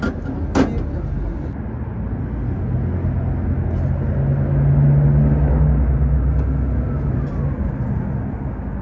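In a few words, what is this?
vehicle engine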